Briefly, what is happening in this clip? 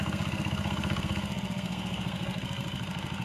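Ruggerini RD901 single-cylinder diesel on a Goldoni Special 144 two-wheel tractor, running with a steady fast beat.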